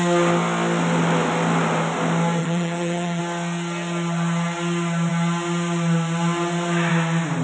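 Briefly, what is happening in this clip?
Corded electric sander running steadily while sanding a wooden door frame, its motor hum dipping briefly in pitch and recovering several times.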